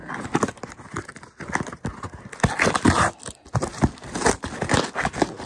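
Cardboard shipping box being pulled open by hand: irregular crackling, scraping and tearing of the cardboard flaps, loudest about halfway through.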